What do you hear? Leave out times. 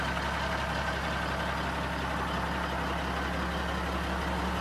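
Kenworth W900 truck tractor's diesel engine idling steadily, an even low drone.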